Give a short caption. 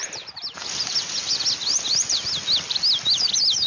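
A flock of small songbirds chirping quickly and continuously, many short high chirps overlapping, over a steady hiss of water being sprayed and splashed from an elephant's trunk.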